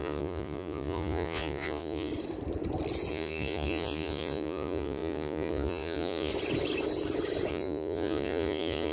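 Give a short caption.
Fishing reel being cranked steadily, its gears whirring with light clicking, as a freshly hooked fish is reeled in.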